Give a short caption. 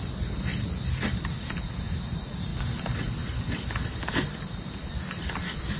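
Steady high-pitched chorus of insects such as crickets, with a few soft clicks and a low rumble from handling the baitcasting rod and reel.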